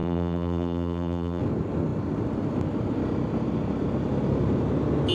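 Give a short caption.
Motorcycle riding at steady speed: the engine runs under a steady rush of wind and road noise.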